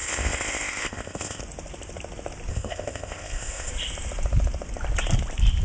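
Black swans dabbling their bills at the water's surface among koi: a fast, rhythmic wet chattering and slurping. A brief high tone sounds in the first second, and low rumbles of wind or handling come near the end.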